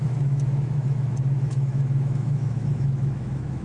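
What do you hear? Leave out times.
Car engine and road noise heard from inside the cabin while driving at steady speed: a loud, even low drone.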